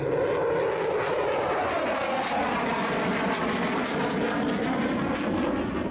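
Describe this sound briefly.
Dassault Rafale fighter's twin Snecma M88 turbofans running loud in a display pass.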